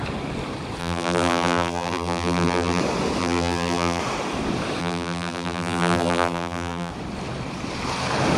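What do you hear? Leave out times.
Small ocean surf breaking and washing up the sand in repeated surges, with wind buffeting the microphone.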